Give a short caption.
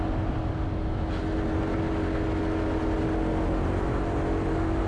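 Motorcycle engine running steadily while riding.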